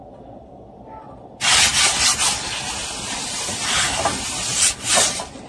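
Oil hissing and sizzling on a hot nonstick grill pan as it is wiped across the surface; the sizzle starts suddenly about one and a half seconds in and surges louder a few times before dying away near the end.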